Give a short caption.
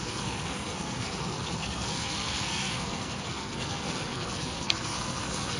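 Meat chunks simmering and sizzling in their own juices in a pan as the liquid boils down, with a wooden spatula stirring and knocking against the pan a few times.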